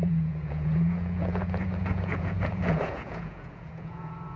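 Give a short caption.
Jeep Grand Cherokee engine revving in repeated surges under load as the lifted SUV crawls over rocks, rising and falling.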